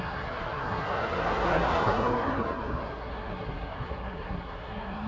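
Wind buffeting a helmet-style action camera's microphone while riding on a road, with a vehicle passing: its rushing tyre noise swells to a peak about one and a half seconds in, then fades.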